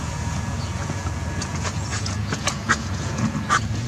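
Light, irregular clacks and knocks of a steel trailer tire leveler and its crank handle being handled, over a steady low rumble. The knocks start a little over a second in.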